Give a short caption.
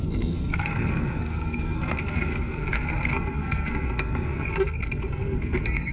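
Dragonfly ultralight's engine and pusher propeller running steadily, buried in heavy wind noise on a wing-strut-mounted microphone.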